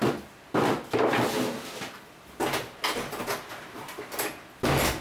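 A series of knocks and bumps of things being handled, with the loudest thump near the end.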